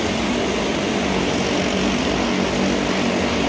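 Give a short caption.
Motorcycle engines running hard and continuously as two motorcycles circle the vertical wall of a wall-of-death drum.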